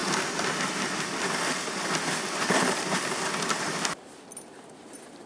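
Steady rushing noise of a dog sled running along a packed snow trail behind a two-dog team. It cuts off abruptly about three and a half seconds in, leaving only faint quiet sounds.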